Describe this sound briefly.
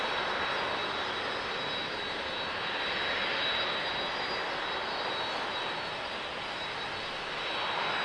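Boeing 787-9 jet engines and tyre spray rushing as the airliner rolls along a wet runway after landing. The sound slowly fades as it slows.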